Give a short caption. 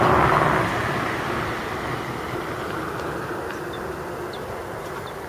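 A vehicle passes on the wet, snowy road.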